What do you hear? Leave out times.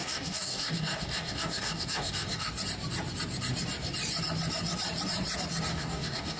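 Wood chisel scraping and paring the floor of a groove cut in a wooden board, in quick repeated back-and-forth strokes.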